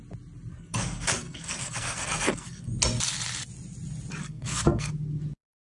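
Egg-dipped bread frying in a pan, mixed with scraping, knocks and handling of cookware. The sound cuts out suddenly shortly before the end.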